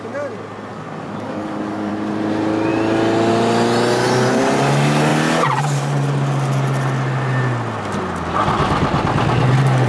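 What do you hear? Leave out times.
Ford Sierra Cosworth's turbocharged 2.0-litre four-cylinder engine heard from inside the cabin, revving up and down over and over as the car is drifted, with tyres squealing.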